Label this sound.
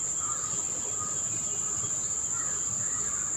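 knife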